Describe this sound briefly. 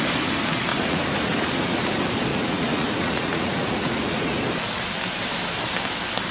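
Steady rush of a river in flood, turbulent brown water churning over its bed; the tone of the rush shifts a few times between shots.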